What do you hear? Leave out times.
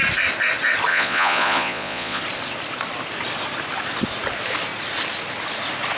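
A duck quacking in a quick run of about a dozen quacks, with water splashing as a cast net is hauled in by hand through shallow pond water.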